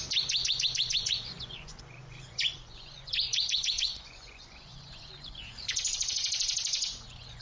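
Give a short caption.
Songbird singing in rapid-fire 'tembakan rapat' style.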